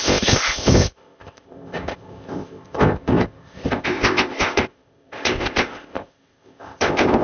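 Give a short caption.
A sheet-steel replacement inner cowl panel is slid and pushed into place against the truck cab's metal. It makes irregular metal-on-metal scraping and light rattling in several separate bursts with short pauses between them.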